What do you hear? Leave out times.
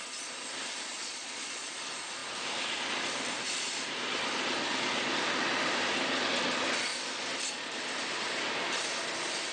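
Canadian Pacific freight train passing close by: the diesel locomotives running as they go past.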